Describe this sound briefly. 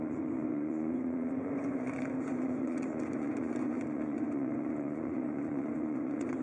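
Car engine and tyre noise while driving: a steady hum whose pitch drifts up and down a little as the speed changes.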